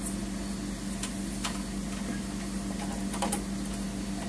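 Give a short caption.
Scattered light clicks and taps as hands fit an M.2 SSD into a motherboard's M.2 slot, over a steady low hum.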